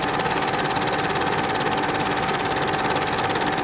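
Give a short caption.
Super 8 film projector running steadily: a constant mechanical hum with one steady tone above it.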